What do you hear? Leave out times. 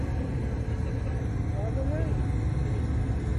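Low, steady rumble of army pickup trucks driving in a convoy, heard from close by.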